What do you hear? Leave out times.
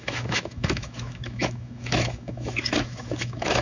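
Plastic VHS clamshell cases being handled and turned over on carpet: scattered light clicks and knocks, about half a dozen, over a faint steady low hum.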